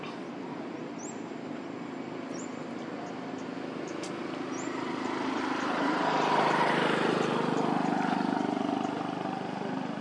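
A vehicle passing at a distance: a broad engine-and-road noise that swells to a peak around the middle and fades away, over a steady low background hum. Small birds give a few short, high chirps, and one louder short chirp comes near the end.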